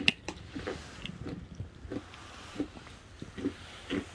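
A kitten chewing and crunching dried banana chips, with irregular small crunches; the loudest comes just after the start.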